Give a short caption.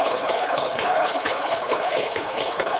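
Flat chisel scraping the spinning wooden mallet head on a foot-powered treadle lathe.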